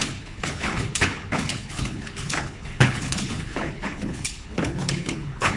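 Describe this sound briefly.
Automated relay and breaker test bench: irregular sharp plastic clicks and clacks as stepper-motor actuators switch DIN-rail devices and devices are snapped in and out by hand, over a steady low machine hum.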